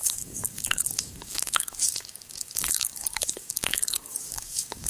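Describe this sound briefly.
Close-up wet mouth sounds, ASMR "ear eating" right at a microphone held to the lips: a rapid, irregular run of sharp clicks, smacks and sucks.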